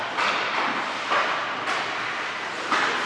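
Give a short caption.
Ice hockey skate on a rink: skate blades scraping and carving the ice, with frequent sharp clacks and thuds of sticks and pucks, some striking the boards.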